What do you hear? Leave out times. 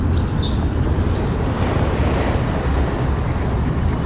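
White Swiss shepherd dog whimpering in short, high squeaks over a low steady rumble.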